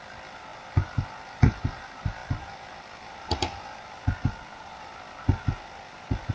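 A computer keyboard key tapped seven times, the key selecting linked geometry in Blender; each tap is a pair of quick soft clicks as the key goes down and comes back up. The taps are faint, over a quiet room background.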